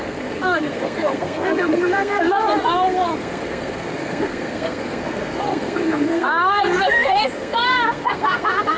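Shallow river flowing over rocks, a steady rushing. Voices chatter over it, loudest and highest near the start and again about six seconds in.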